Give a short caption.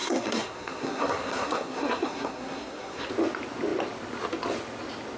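Fingers rubbing and pressing an adhesive vinyl chassis protector down onto an RC truck's plastic chassis: faint, scattered crinkling and rubbing.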